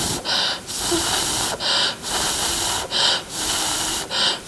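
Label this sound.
breathing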